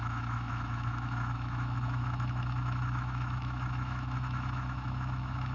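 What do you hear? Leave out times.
Honda Transalp's V-twin engine running steadily at road speed.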